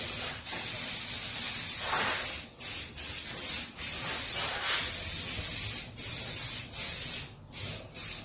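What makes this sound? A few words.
spray can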